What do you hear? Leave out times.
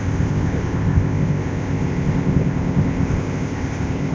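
Steady low rumble of a car driving on a rain-wet road, heard from inside the cabin, with some wind noise.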